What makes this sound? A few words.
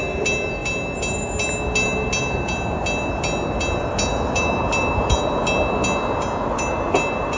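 crossing bell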